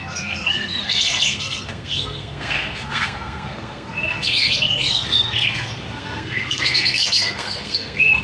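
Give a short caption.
Many caged birds chirping and squawking together, their short high calls overlapping almost without a break.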